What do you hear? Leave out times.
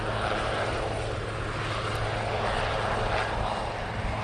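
Royal Navy AW159 Wildcat helicopter flying low and manoeuvring: the steady beat of its rotors over the whine of its twin turboshaft engines, the tone shifting and sweeping as the aircraft turns.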